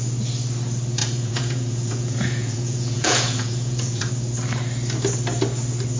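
Small plastic clicks, with one sharp snap about two and a half seconds in, from a plastic Take-n-Play toy engine shed and toy engine being handled and worked open. A steady low hum runs underneath.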